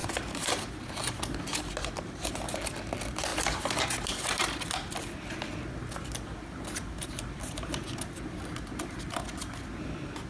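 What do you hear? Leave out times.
A sheet of origami paper being folded and creased by hand.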